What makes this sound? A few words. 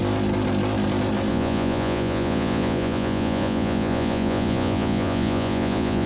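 motorcycle engine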